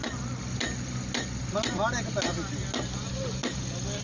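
Steady rhythmic striking: eight sharp blows about half a second apart, like a hammer hitting something solid, with faint voices in the background.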